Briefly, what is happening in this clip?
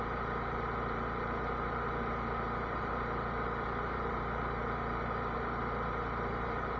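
Cub Cadet lawn tractor's engine running steadily at an even speed.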